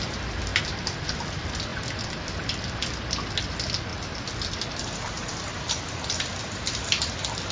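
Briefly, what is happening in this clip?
Heavy downpour: a steady hiss of rain with many sharp ticks of drops landing close by, over a low rumble.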